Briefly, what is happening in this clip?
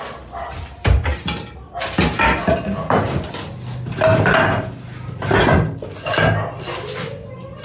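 Scrap wooden boards and frame pieces knocking and clattering together as they are picked up and stacked on a concrete floor, in irregular bursts of sharp knocks.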